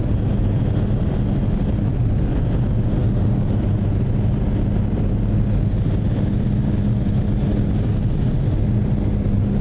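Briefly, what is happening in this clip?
Light propeller aircraft's engine and propeller droning steadily, heard from inside the cabin, with a low hum that holds one pitch throughout.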